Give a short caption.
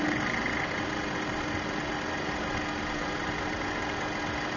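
Metal lathe running.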